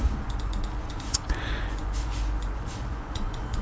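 Computer mouse clicks: a few sharp, quiet clicks, the clearest right at the start and about one and a half seconds in, over a faint steady low hum.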